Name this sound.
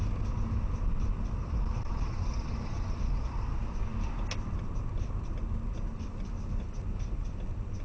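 car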